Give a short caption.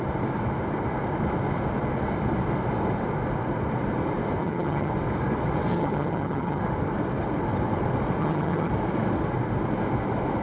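Steady road noise inside a moving car: tyres on asphalt and the engine running at cruising speed, an even rumble and hiss.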